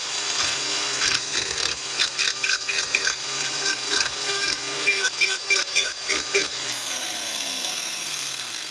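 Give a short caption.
Angle grinder fitted with an Arbortech TurboPlane carving disc spins up with a rising whine.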